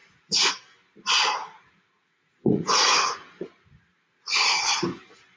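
Hard breathing from exertion: a series of short, sharp exhalations with silence between them, the loudest and sharpest about two seconds in.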